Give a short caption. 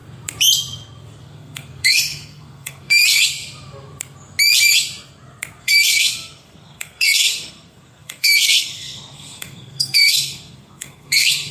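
Caged lovebird calling.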